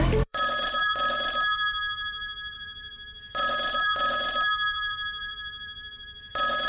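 A telephone bell ringing three times, about three seconds apart. Each ring is a double pulse, and the bell's tone fades away before the next ring.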